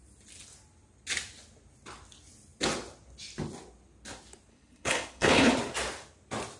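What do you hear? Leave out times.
Footsteps on newspaper laid over stone stairs.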